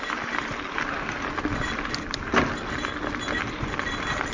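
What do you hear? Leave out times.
Mountain bike riding over a dirt singletrack trail.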